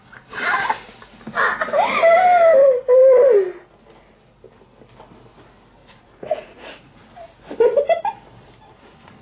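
A cat meowing loudly, with one long wavering, falling call, while people laugh. Shorter cries and laughs come again later on.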